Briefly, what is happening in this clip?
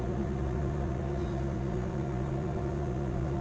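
A shrimp trawler's engine running, heard inside the wheelhouse as a steady low hum with several held tones.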